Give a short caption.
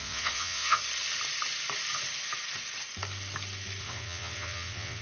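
Diced marinated chicken sizzling in hot oil in a wok, with a wooden spatula stirring it and tapping and scraping the pan in scattered clicks.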